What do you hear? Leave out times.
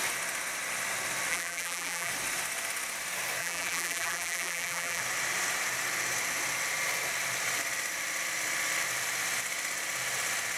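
Bosch ErgoMixx MSM66150 hand blender running with its whisk attachment in a beaker of milk: the motor gives a steady, high-pitched whir as the whisk froths the milk.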